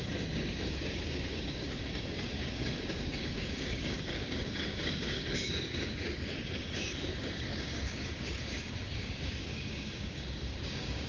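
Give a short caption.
Freight cars of a long Lake State Railway train rolling past at speed: a steady rumble of steel wheels on rail with clickety-clack over the rail joints.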